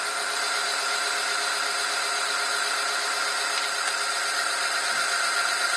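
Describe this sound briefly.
Oil-film strength testing machine running: the electric motor turns a steel test ring against a loaded metal sample in hot engine oil, giving a loud, steady high-pitched friction squeal.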